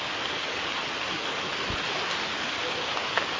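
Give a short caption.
Steady rushing of a mountain stream's flowing water.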